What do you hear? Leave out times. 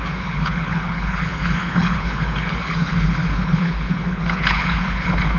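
Ice hockey game play: scattered sharp clacks and scrapes of sticks, puck and skates on the ice over a steady low hum.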